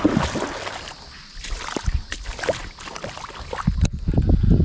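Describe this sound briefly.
Shallow river water sloshing and splashing around a wading angler, with small knocks and clicks of handling.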